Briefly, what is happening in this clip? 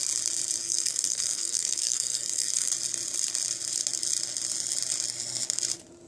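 Electric arc welding on steel.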